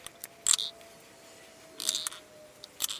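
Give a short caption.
Lipstick tubes clicking and clattering against a clear acrylic lipstick organizer as they are picked up and set into its slots: a run of small sharp taps in uneven clusters.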